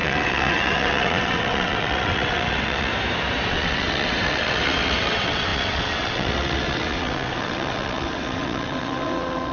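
Sound Transit Link light rail train pulling out of the station, its motor whine rising steadily in pitch as it accelerates, over the rumble of wheels on the rails. The sound slowly fades as the train moves away.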